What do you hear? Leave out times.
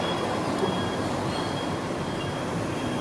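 Steady street noise on a rain-wet road.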